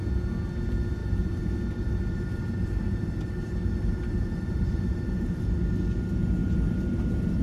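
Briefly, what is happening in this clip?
Airliner cabin noise during taxi: the jet engines hum steadily.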